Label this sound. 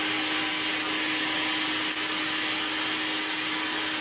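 table saw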